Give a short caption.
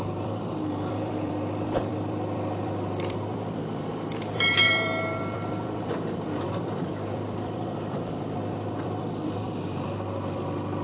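Truck engine sound revving.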